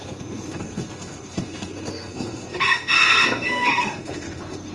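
A rooster crows once, loudly, for about a second and a half around the middle, over the faint low cooing of pigeons.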